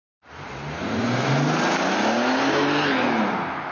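Bentley Continental GT engine and exhaust revving: the sound starts suddenly about half a second in, the engine note climbs in pitch, peaks near the three-second mark, then drops back and fades.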